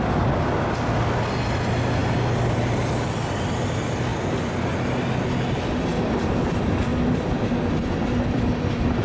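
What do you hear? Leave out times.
Freight cars, mostly tank cars and a covered hopper, rolling past close by: a steady loud rumble of steel wheels on rail.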